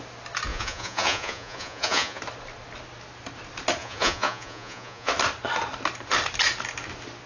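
Clear plastic airsoft magazines being handled, giving a dozen or so sharp, irregular clicks and knocks, several in quick pairs.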